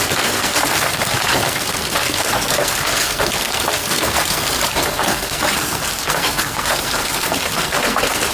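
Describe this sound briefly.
Large hailstones, about golf-ball size, pelting pavement and parked cars along with rain: a dense, steady crackle of countless impacts.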